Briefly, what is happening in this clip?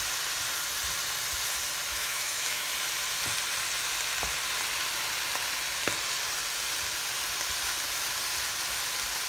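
Chicken drumsticks and chopped onions frying in oil in a pan, a steady sizzle as the chicken browns, with a few light clicks from a wooden spatula against the pan.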